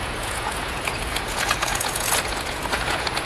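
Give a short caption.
Small-scale RC off-road trucks crawling over rough ground.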